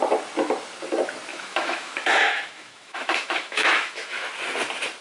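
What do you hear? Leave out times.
Irregular scraping and rustling with a few sharp clicks from hands and a small tool working small nails out of an old tailor's mannequin.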